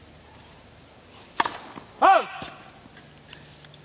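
A tennis serve struck with a single sharp crack of racket on ball, followed about half a second later by a loud shouted line call whose pitch rises and falls, calling the serve out.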